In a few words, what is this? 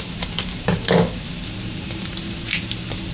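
plastic packet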